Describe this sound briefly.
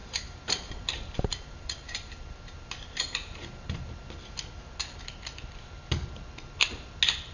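Wrench turning a nut tight on the bolt through a small wheel and its aluminum side plate.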